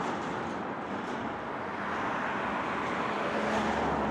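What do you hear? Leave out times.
Double-stack intermodal freight cars rolling past on the rails, a steady rumble with scattered clicks, mixed with road traffic going by on the adjacent road.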